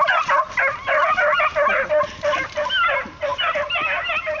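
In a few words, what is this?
dog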